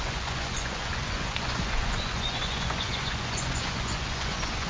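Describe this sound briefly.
Steady rain pattering on the fabric of a Tragopan Hokki V3 pop-up ground hide, heard from inside, with a few slightly louder drops.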